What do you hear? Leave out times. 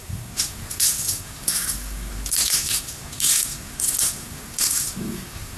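Crisp, flaky baked top layers of a hand-rolled layered milk börek crackling and crunching as fingers press on the pieces.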